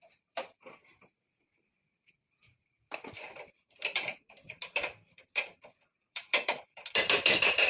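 Metal hand tools clinking and rattling against the rusty rear axle and hub of a Honda EX5 motorcycle while the rear wheel is being taken off. The clicks are sparse at first, come in short clusters from about three seconds in, and turn into a fast, continuous run of metallic clicking over the last two seconds.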